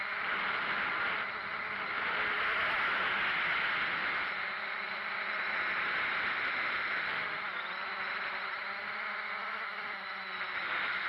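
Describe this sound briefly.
Multirotor drone's electric motors and propellers whining steadily, the pitch wavering slightly as it flies low and comes down to land.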